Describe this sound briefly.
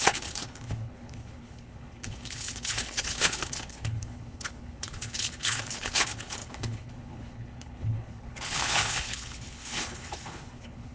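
Foil trading-card pack wrappers being torn open and crinkled, one pack after another in short crackly bursts, with occasional soft knocks as cards are handled on the table.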